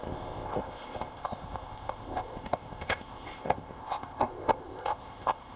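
Broody hen clucking in a steady string of short clucks, about two or three a second, with a low wavering note about four and a half seconds in: the grumpy, cross clucking of a hen kept off her nest while broody.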